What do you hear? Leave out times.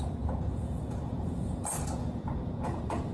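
Scattered clicks and light metallic taps of hand screwdrivers and screws working on the sheet-metal chassis of an HP Designjet Z3100 large-format printer being dismantled, over a steady low hum.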